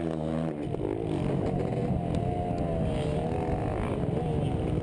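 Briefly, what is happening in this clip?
Yamaha YZ250 two-stroke motocross engine heard up close from on board, revving hard and dropping back over and over as the bike is ridden around the track, its pitch climbing and falling with the throttle and gear changes.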